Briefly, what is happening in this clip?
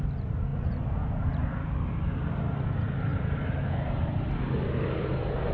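P-51D Mustang's Merlin V12 engine and propeller in a low pass: the howl builds as the fighter approaches and drops in pitch as it goes overhead.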